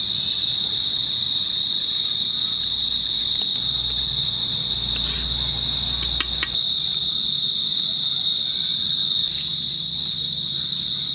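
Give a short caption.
Insects chirring: a steady, high, unbroken drone.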